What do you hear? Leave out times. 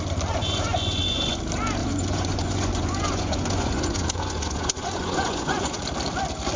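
Engine of a vehicle running steadily at road speed, with wind buffeting the microphone, and scattered shouts from people running alongside.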